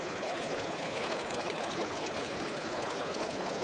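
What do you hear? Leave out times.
Model train running along its track.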